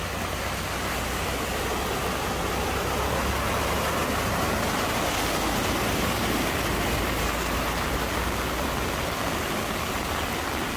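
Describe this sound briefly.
Heavy rain pouring onto a flooded road, a steady hiss of rain and water, with the swish of cars driving slowly through the floodwater.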